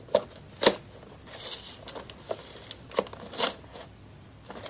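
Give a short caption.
Packaging being opened by hand: paper crinkling and tearing as a mailed gift box is unpacked.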